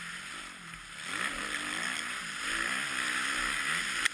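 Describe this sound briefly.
Dirt bike engine revving up and falling back again and again as the rider accelerates and shifts around a motocross track, heard from a helmet camera with wind rushing over the microphone. A few sharp knocks come through from bumps and landings.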